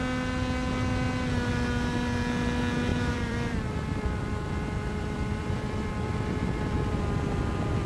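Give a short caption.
Electric motor and pusher propeller of a Bixler foam RC plane in flight, heard from the camera on its nose: a steady whine with wind rushing over the microphone.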